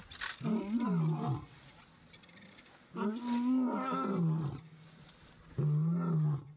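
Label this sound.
lion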